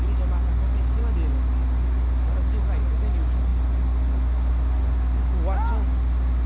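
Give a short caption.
Football match broadcast ambience: a loud, steady low rumble of field-level sound with scattered short shouts from voices on and around the pitch.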